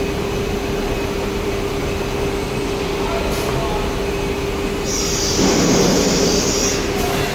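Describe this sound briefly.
SUDIAO carousel automatic-tool-change CNC router running, its spindle giving a steady whine over machine noise.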